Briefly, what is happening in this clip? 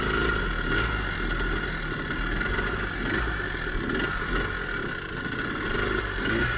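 ATV engines running on a trail ride, the engine note rising and falling with throttle.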